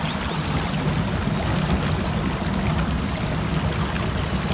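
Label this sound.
cast net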